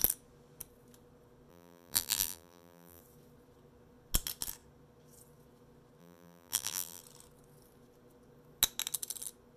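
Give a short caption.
Guitar picks dropped one at a time onto a glass tabletop.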